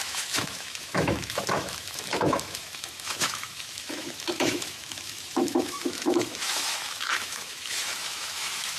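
Footsteps in dry leaf litter and a few sharp clicks and clunks as the Opel Karl's bonnet is released, lifted and propped open, with a short squeak partway through.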